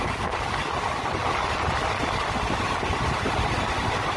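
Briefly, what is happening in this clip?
Passenger train running at speed, heard from an open coach doorway: a steady rumble of the coaches with wind buffeting the microphone and a few sharp clicks from the wheels.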